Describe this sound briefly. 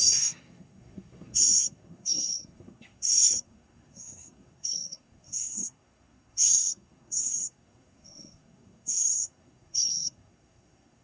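Mockingbird nestlings begging to be fed.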